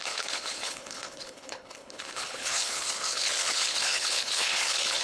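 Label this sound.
wrapping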